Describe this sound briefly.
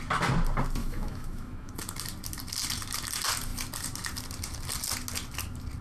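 Hockey card packs being torn open, wrappers ripping and crinkling in irregular bursts, with cardboard box handling and a few sharp clicks.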